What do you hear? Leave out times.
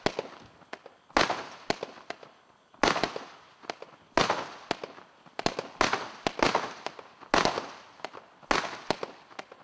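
Global Fireworks Rain of Terror 90-shot barrage cake firing shot after shot: a run of sharp bangs, each trailing off.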